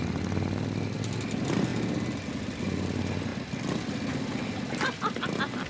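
Vehicle engines running with a low, steady rumble that eases after about three and a half seconds, with faint voices near the end.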